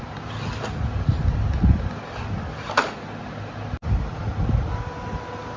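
Small electric motor and gearbox of a scale RC off-road truck running in uneven surges, with a sharp click about three seconds in and a steady whine near the end.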